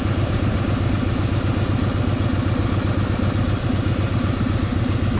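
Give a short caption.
Kawasaki VN2000 V-twin engine running steadily during a ride.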